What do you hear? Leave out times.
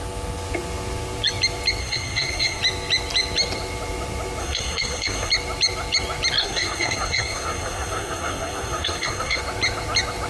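Blacksmith lapwings giving their metallic 'tink-tink-tink' alarm calls, mobbing an African harrier-hawk.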